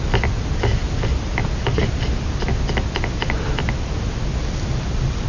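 Paintbrush stirring watered-down acrylic paint in a small plastic palette well, the brush clicking against the plastic in a quick, irregular run of light ticks that dies away about three and a half seconds in.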